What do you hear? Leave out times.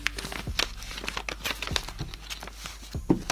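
Paper crinkling and rustling as hands handle and press paper shapes on a tabletop, with many small irregular crackles and light taps.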